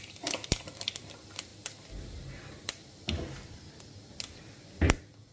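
Cumin and fennel seeds crackling in hot oil in an aluminium kadhai: scattered, irregular sharp pops and ticks. A single louder dull knock comes about four and a half seconds in.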